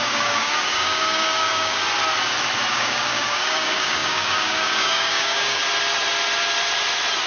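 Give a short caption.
Makita corded electric chainsaw cutting into a block of wood: a steady motor whine over dense cutting noise, its pitch dipping slightly now and then as the chain bites under load.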